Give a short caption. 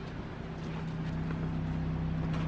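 Car engine running with a steady low hum.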